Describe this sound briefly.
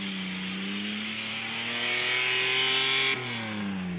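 Off-road 4x4 SUV's engine working under load.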